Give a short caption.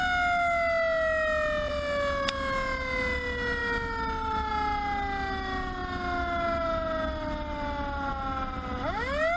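Fire truck siren sounding during an emergency response, its pitch sliding in long slow sweeps.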